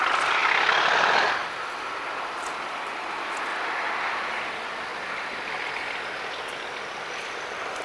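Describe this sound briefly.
Diesel locomotive running with a steady drone and a faint whine.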